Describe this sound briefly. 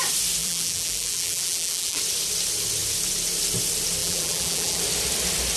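Seasoned chicken skin deep-frying in hot oil: a steady sizzle of oil bubbling, with a few sharp clicks.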